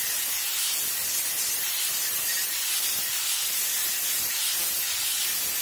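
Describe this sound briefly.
Handheld angle grinder with an abrasive disc grinding a steel bar into a chisel: a loud, steady hiss of the disc on the metal, with a faint steady whine underneath.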